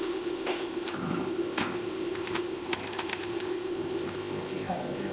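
A steady electrical hum held at one pitch, with a few faint scattered clicks and rustles.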